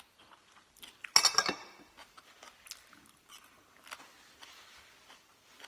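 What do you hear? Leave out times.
Close-up chewing and crunching of food with light clicks of cutlery.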